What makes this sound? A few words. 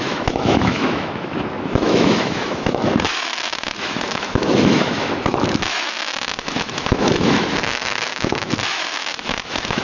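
fireworks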